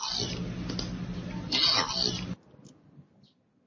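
Background-noise layer separated out of the Yanny/Laurel recording, played back: a low steady fan hum with hiss over it. The hum drops out briefly just after the start and cuts off about two and a half seconds in.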